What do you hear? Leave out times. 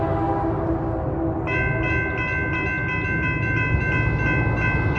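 Norfolk Southern locomotive horn sounding from an approaching train, a chord held throughout over the train's low steady rumble. The chord shifts higher.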